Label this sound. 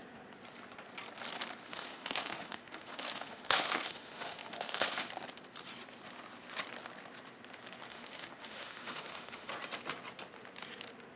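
plastic bag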